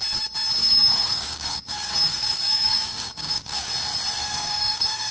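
Automatic face mask making machine running at speed: a steady high-pitched whine over continuous mechanical noise.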